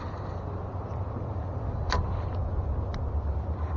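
A skip cast with a baitcasting rod and reel: one sharp click about two seconds in, as the reel is engaged, and a faint tick about a second later, over a steady low rumble.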